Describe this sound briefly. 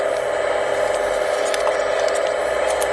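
Hydraulic pump of a radio-controlled scale excavator running steadily with a whine, with a few light clicks and rattles as the arm and grapple move.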